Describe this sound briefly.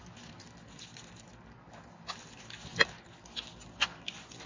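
Cooked crab shell being broken apart by hand in plastic gloves: a run of sharp, irregular cracks and snaps as the body and legs are pulled open.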